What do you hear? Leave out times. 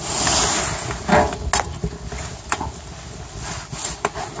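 Metal scraping and knocking on a sheet-metal box wood stove as the swivel draft cover on its door is turned to close down the air intake and slow the fire, with sharp clicks scattered throughout.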